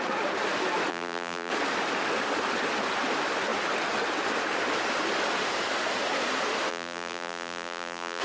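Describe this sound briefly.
Waterfall cascading down rock slabs: a steady, even rush of falling water.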